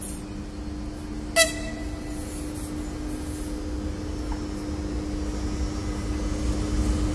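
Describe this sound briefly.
Electric locomotive hauling a passenger train, approaching and passing, with a steady hum and rolling noise growing louder throughout.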